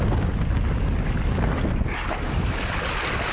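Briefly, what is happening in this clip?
Wind rumbling on the microphone over the sound of the sea.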